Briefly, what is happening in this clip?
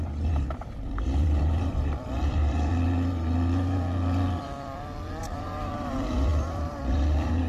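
CAT D6R XL bulldozer's diesel engine working, its pitch rising and falling in waves as it works the ground.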